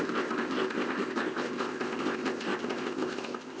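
Ten small numbered balls rattling and clattering against each other and the inside of a clear jar as it is swirled, a dense run of fast clicks that stops just before the end.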